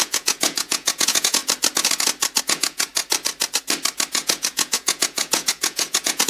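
Snare drum played with wire brushes: a fast, even run of light strokes, about ten a second.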